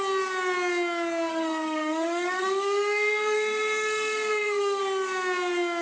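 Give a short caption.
E57 electromechanical civil-defence siren sounding the wavering up-and-down wail of the warning signal.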